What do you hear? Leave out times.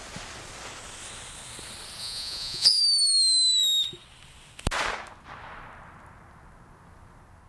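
Whistling firecracker going off: a hiss.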